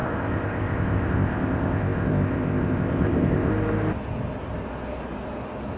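Steady low machine hum with a few even, unchanging tones. About four seconds in it cuts off to a quieter background with a faint high hiss.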